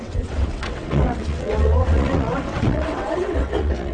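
Indistinct chatter of several people in a hall, over a pulsing low rumble, with a couple of short knocks.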